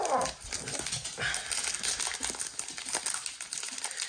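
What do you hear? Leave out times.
Basketball trading-card pack wrappers being torn open and crinkled.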